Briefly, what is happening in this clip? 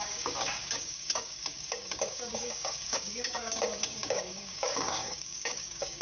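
Sliced onions sizzling as they sauté in oil in a metal pot, with a utensil scraping and clacking against the pot as they are stirred.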